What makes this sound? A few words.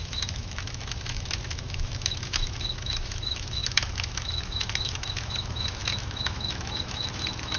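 campfire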